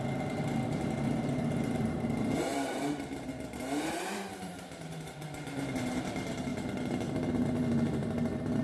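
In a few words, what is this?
moped engine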